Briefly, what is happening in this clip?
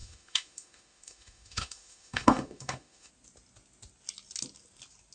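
Dry glam soap crunching and crackling as it is broken up, in irregular short crunches and sharp crackles with pauses between. Several crunches are louder.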